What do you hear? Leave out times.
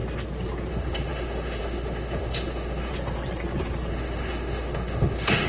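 Thick curried butternut squash simmering in a metal pot with a low, steady bubbling hiss.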